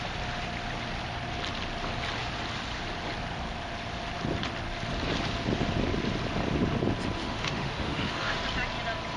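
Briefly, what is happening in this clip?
Outboard motor of a coaching launch running steadily.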